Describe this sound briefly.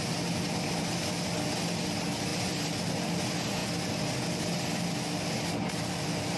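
Gravity-feed air spray gun hissing steadily as it lays a thin first coat of paint at about half trigger, with a steady low motor hum underneath.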